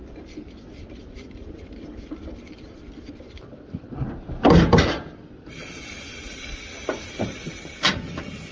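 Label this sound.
propane grill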